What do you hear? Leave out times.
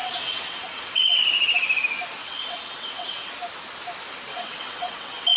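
Insects calling in chorus.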